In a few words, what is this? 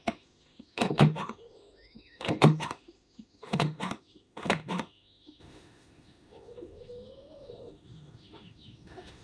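thunk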